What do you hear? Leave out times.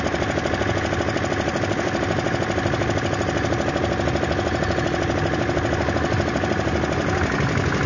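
An engine running steadily.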